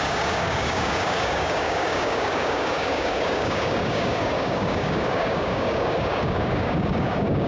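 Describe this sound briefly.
Boeing 747-400F just after touchdown.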